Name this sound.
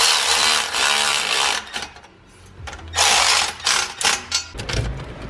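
cordless ratchet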